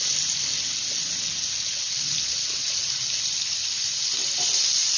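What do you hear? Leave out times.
Spiced paneer cubes sizzling as they fry in hot oil in a kadai: a steady high hiss that starts suddenly as the cubes go into the oil. A few light knocks come through it.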